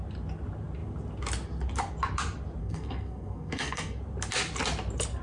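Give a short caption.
Thin plastic water bottle crinkling and clicking in a hand as it is lifted and drunk from.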